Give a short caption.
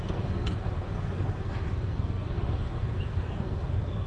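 Battered spiral potato skewers deep-frying in a wok of hot oil, sizzling over a steady low rumble, with scattered light metallic clicks.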